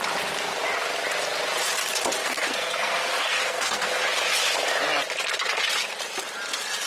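Live, freshly caught jacks (trevally) flapping on a boat deck: irregular slaps and knocks of their bodies and tails against the deck, over a faint steady hum.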